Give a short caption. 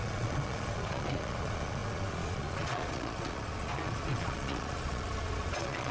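Excavator's diesel engine running steadily as it works, with scattered knocks and clanks over the drone.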